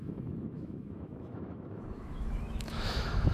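Wind buffeting an outdoor microphone: a rough low rumble that grows louder near the end.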